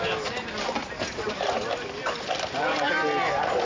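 People's voices talking and calling out, mostly unclear, with the loudest stretch near the end.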